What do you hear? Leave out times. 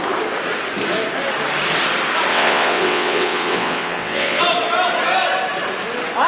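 Many voices calling and chattering at once in an echoing ice arena, with no single voice standing out, and a few sharp knocks.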